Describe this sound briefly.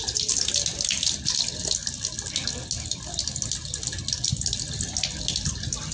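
Water running from a wall tap and splashing onto a tiled floor: a steady hiss broken by many small splashes and drips.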